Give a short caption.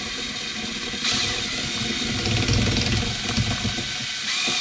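Cordless drill with a socket running a bolt down into the top of a vintage gas pump.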